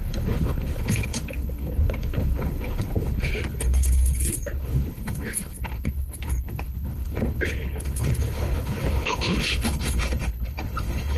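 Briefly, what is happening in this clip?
A car's high warning chime beeps several times.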